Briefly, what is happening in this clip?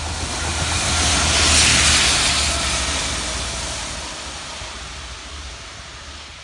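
A rail head treatment train passing close by: its diesel engine drones low under a loud hiss from the water jets spraying the rails.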